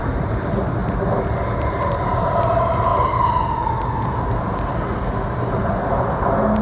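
Running noise of an E4 series Shinkansen heard from inside the carriage as it pulls away from the station: a steady rumble and rush with a faint whine that rises in pitch about two and a half seconds in.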